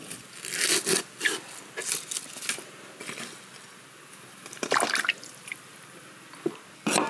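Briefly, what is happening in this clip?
A heavy cleaver chopping lemongrass stalks and ginger on a wooden chopping block: sharp knocks in quick runs separated by pauses, a few blows leaving a short metallic ring from the blade.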